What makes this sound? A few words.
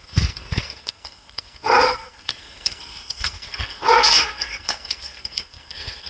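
dog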